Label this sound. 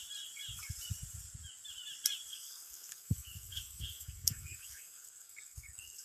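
rice stalks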